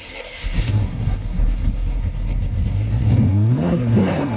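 A vehicle engine running steadily after a hissy swish, then revving, its pitch climbing over the last second.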